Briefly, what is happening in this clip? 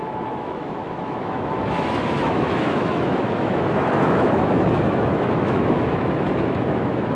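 Blizzard wind howling.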